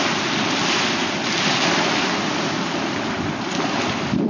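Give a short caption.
Small sea waves breaking gently and washing up a sandy beach.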